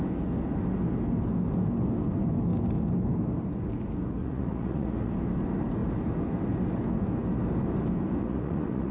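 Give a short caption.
Steady low rumble of a car's tyres and engine heard from inside the cabin while driving on a highway.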